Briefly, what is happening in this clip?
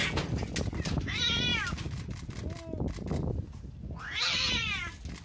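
Cats yowling at each other in a standoff: drawn-out, wavering cries that rise and fall.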